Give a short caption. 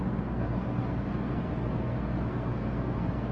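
Steady running noise inside a 700 Series 7000 (Rail Star) Shinkansen car: a low rumble and hum with a few faint clicks, as the train runs into a station to stop.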